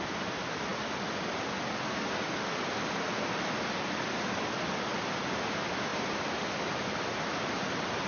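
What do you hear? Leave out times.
Small waterfall cascading over rocks.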